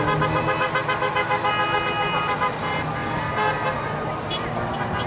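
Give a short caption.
Car horns honking over passing traffic: several horns sounding, some held and some tooted in quick repeated bursts.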